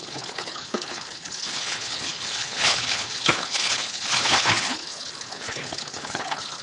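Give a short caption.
Kitchen tap running while frozen mussels are rinsed under it, with scattered clicks and knocks throughout.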